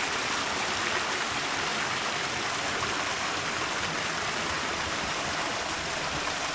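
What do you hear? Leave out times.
Rushing water of a mountain stream cascading over waterfalls into rock pools.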